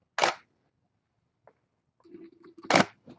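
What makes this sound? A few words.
camera shutter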